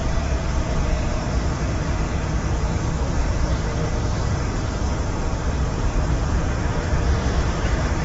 trekvlietplein, Den Haag - gas installatie
gas installations hissing with cars, distant bells and city ambience. Soundfield Mic (ORTF decode from Bformat) Binckhorst Mapping Project
Plutostraat, Laak, The Netherlands, 28 February 2012